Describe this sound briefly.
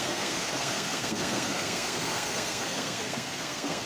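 Muddy floodwater rushing down a forested hillside, a steady, even rushing noise.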